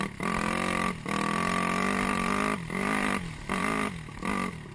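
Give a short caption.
Dirt bike engine, heard from the bike itself, revving up and dropping off again and again as the throttle is worked on a trail.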